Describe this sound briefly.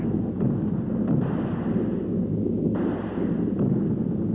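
Battle soundtrack of continuous rumbling gunfire and artillery.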